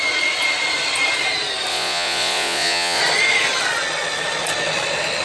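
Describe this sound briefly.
Twin electric drive motors and gearboxes of a 1/16-scale RC Tiger 1 tank chassis whining as it drives, the pitch rising and falling with the throttle.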